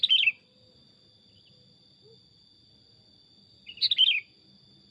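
Sooty-headed bulbul (kutilang) singing two loud, short phrases of quick falling notes, nearly four seconds apart.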